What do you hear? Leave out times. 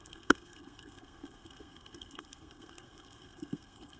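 Underwater reef sound recorded in the water: a low, steady hum with sharp clicks and pops at irregular intervals, a few of them much louder than the rest.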